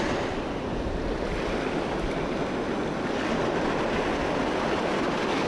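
Small surf waves washing over sandy shallows, swelling a little louder about halfway through.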